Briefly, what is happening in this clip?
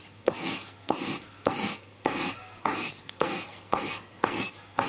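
Red pencil scribbling quickly back and forth on paper, colouring in.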